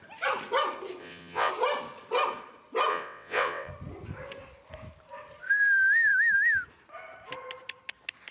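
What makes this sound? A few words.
puppy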